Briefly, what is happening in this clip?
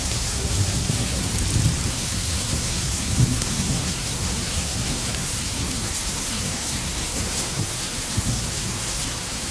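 Steady rain falling.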